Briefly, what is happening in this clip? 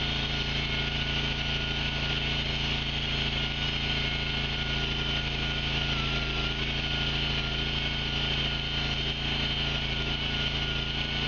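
Chainsaw cutting down into a block of stone, running steadily at full speed with no let-up.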